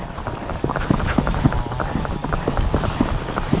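Hooves of a young gaited colt striking a paved road in a quick, even run of beats as it is ridden.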